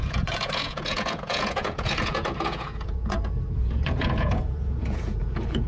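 Vending machine dispensing a crepe in a glass jar: the mechanism rattles and clicks busily for about three seconds. A few separate clacks follow as the delivery flap is pushed open and the jar is reached for.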